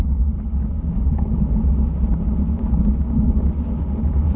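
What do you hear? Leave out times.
Steady low rumble of wind buffeting an action camera's microphone and tyres on asphalt, on a road bike riding at about 50 km/h.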